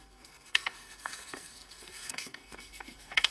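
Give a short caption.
A sheet of paper being folded and creased by hand into a paper airplane's wing: irregular crisp crinkles and rustles.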